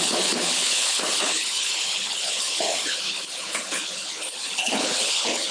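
Vegetables and rice sizzling steadily in hot ghee in an aluminium pressure cooker, with a couple of sharp metal clinks of spoon or vessel about two and a half and four and a half seconds in.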